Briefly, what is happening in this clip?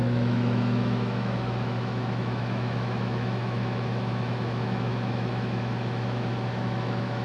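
Microwave oven running while it heats a hamburger: a steady low hum with a whirring fan over it.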